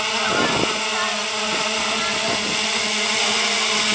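3DR Solo quadcopter's electric motors and propellers running with a steady, even whine as it comes in to land, with a couple of faint knocks about half a second in.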